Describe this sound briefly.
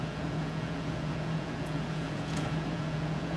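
Steady low mechanical hum, with a few faint clicks of hand work at the bench.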